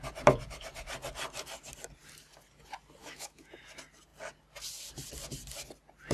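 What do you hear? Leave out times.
Rag wrapped over a knife blade rubbing and scraping along a car's black rubber door moulding, cleaning out paint overspray that is stuck deep in the moulding.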